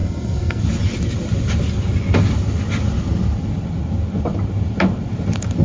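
Cable-hauled funicular car running down its inclined track: a steady low rumble, with sharp knocks about two seconds in, around four and a half seconds in and near the end.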